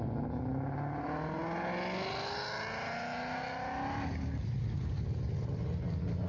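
A car accelerating hard, its engine note rising steadily for about four seconds before cutting off abruptly. After that, car engines run at lower revs as cars pull away.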